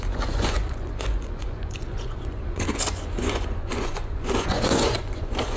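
Crunching and chewing of salted egg salmon fish skin crisps close to the microphone: a run of brittle crackles, with louder crunches about three and five seconds in.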